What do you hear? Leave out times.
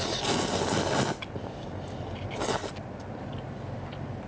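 A person blowing on hot cup noodles and slurping them, in several short noisy bursts. A steady low hum sits underneath.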